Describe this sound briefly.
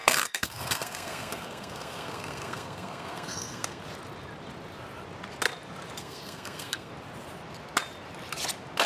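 Stunt scooter wheels rolling on concrete, with sharp clacks and knocks from landings and hits on the ramps at many points, and abrupt changes in the sound between clips.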